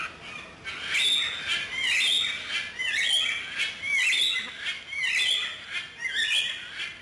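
Blue-and-gold macaw squawking loudly and repeatedly, about once a second, starting about half a second in.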